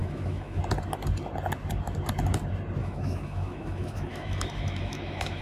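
Typing on a computer keyboard: a run of irregular keystroke clicks, over a steady low hum.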